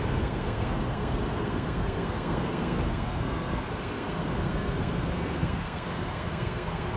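Steady rumble and hiss of wind on the microphone, under a low, steady hum of traffic on the highway bridge overhead.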